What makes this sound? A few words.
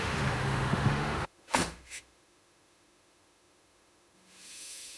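car engine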